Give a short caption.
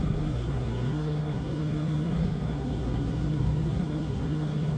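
Westinghouse 14,500-watt portable generator engine running steadily at constant speed.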